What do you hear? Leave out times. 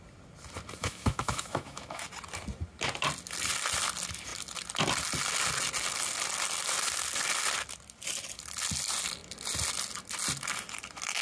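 Packaging handled by hand: plastic wrapping crinkling and tearing, with rustling and clicks of cardboard and a nylon throwing-axe sheath.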